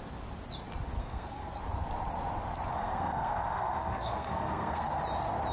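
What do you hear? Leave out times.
Small songbirds calling.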